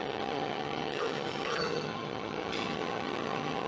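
Takamaz XW130 CNC lathe's automation at work, with the part-turning device flipping a part: a steady machine hum broken by two sharp metallic clacks with a short hiss, about a second in and just before two seconds, then a lighter click near three seconds.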